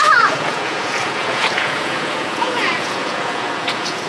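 Baby macaque squealing: a loud burst of high, wavering cries in the first half-second, then a few fainter cries, over a steady outdoor hiss.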